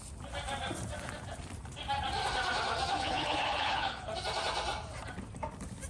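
Goat kids bleating, several calls overlapping, loudest from about two to four seconds in.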